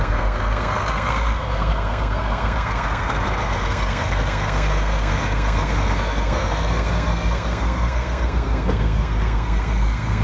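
Heavy Volvo truck's diesel engine and tyres as it drives past and pulls away, a loud steady rumble with road noise. The sound cuts off suddenly near the end.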